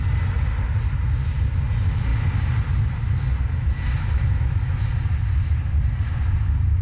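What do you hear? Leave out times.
Boeing 747-400's four jet engines at takeoff power as the airliner rolls down the runway: a steady, loud, deep rumble.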